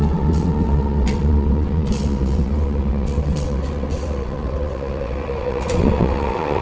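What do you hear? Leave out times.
SkyTrain linear-induction-motor trains.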